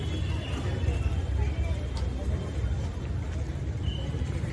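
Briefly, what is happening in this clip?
Indistinct voices of people talking in the background over a steady low rumble, with a few short clicks.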